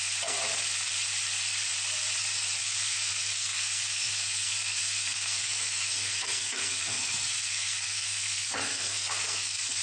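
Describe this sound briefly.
Boiled quail eggs frying in hot butter and oil, a loud steady sizzle that jumps up as the eggs go into the pan. A few sharp clicks come as wooden chopsticks move the eggs about the pan.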